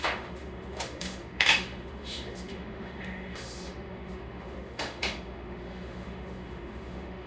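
Light clicks and knocks from small items being handled, the loudest a little over one and a half seconds in, over a steady low hum.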